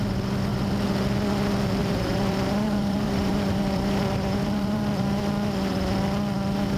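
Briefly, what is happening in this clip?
Blade 350 QX quadcopter's electric motors and propellers hovering and flying with a steady, multi-toned hum, recorded by a GoPro mounted on the airframe. The higher tones waver slightly as the motors adjust speed.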